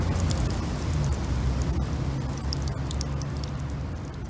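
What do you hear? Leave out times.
Lotus-leaf fountain spraying a fine mist of water that patters on leaves and wet paving like rain, with many small drop ticks over a steady hiss and a low rumble underneath.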